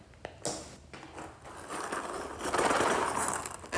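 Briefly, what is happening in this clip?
Glossy slime squeezed, pressed and pulled by hand, making sticky pops, clicks and wet squelches.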